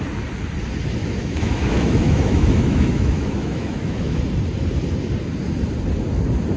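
Waves breaking and washing up a shingle beach, with wind rumbling on the microphone. The surf swells about one and a half seconds in and again near the end.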